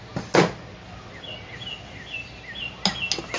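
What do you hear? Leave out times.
A few sharp metallic clicks and snaps as a circlip is worked into its groove on a motorcycle transmission countershaft with circlip pliers.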